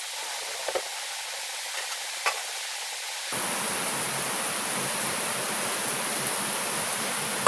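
Steady background hiss of room noise, becoming fuller and louder about halfway through, with a few faint clicks. A sudden loud, pitched, rapidly pulsing sound starts right at the end.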